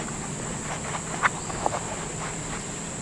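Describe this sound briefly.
Steady high-pitched chorus of insects.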